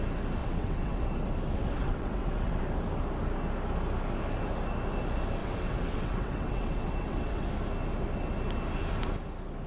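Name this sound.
jet engine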